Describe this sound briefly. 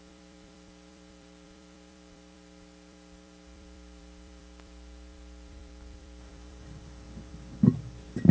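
Steady electrical mains hum, a low buzz with several steady tones.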